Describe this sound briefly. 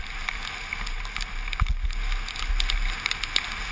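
Mountain bike descending a rough gravel and rock downhill trail at speed: continuous rush of wind over the helmet microphone and tyres rolling over loose gravel, with frequent sharp rattles and knocks from the bike over the rough ground.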